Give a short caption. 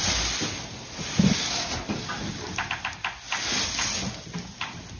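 A Clydesdale mare moving about in a straw-bedded stall: straw rustling in two longer stretches, a run of small clicks, and a couple of soft low thuds from her shifting hooves.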